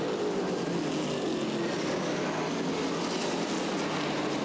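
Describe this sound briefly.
Several stock cars racing around a short oval track. Their engine notes rise and fall in pitch again and again as the cars come past and pull away, with several engines overlapping.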